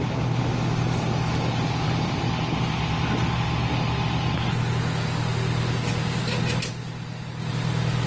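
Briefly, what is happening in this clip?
Fire trucks' diesel engines running with a steady low hum, over a haze of street noise.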